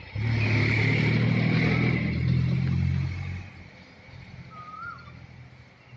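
A motor vehicle's engine running loud and close, swelling up suddenly about half a second in and dying away about three seconds later. A short high chirp follows.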